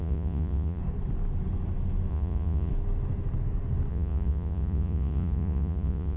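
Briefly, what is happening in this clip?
MAN 18.350 bus heard from inside the cabin while driving: a steady diesel engine drone and road rumble, with a wavering mid-pitched engine note on top.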